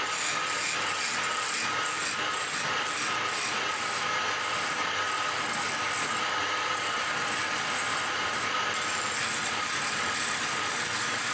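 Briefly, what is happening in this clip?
Wood lathe turning a wooden spindle while a hand-held chisel cuts into it: steady cutting noise of wood being shaved, over a faint steady whine from the machine.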